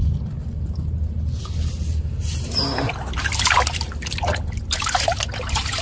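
Water splashing and trickling in a shallow rock pool as a gloved hand rummages in it among the stones. The splashes are sparse at first and come thick and fast over the second half, over a steady low rumble.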